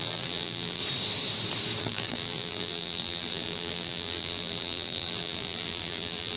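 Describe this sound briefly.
Steady, high-pitched chorus of night insects, crickets by the sound of it.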